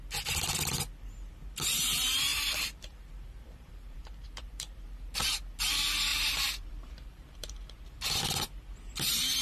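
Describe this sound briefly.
Tool work on the plastic case of a UNI-T UT256 clamp meter as it is opened.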